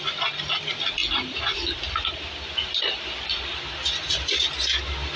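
Metal fork clinking and scraping against a ceramic bowl while mixing egg and flour into tempura batter, in irregular taps with a cluster of louder clinks about four and a half seconds in. A low steady hum runs underneath.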